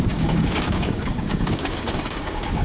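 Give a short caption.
Domestic pigeons cooing in a loft.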